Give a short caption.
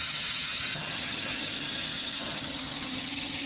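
CNC plasma cutter cutting aluminium plate: a steady, loud hiss of the torch's air and arc.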